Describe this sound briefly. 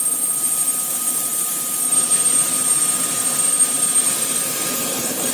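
Bell 206 helicopter's turboshaft engine running with a steady high whine, heard first from inside the cabin.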